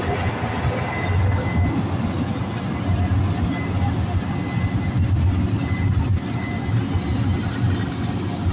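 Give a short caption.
Cabin noise of a small turboprop plane taxiing after landing: a steady engine drone with an uneven low rumble from the wheels on the pavement and a steady high whine.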